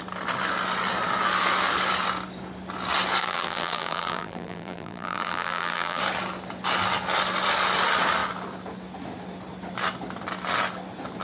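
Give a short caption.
Wired remote-control toy car's small electric motor and plastic gears whirring, with the wheels scraping on the floor.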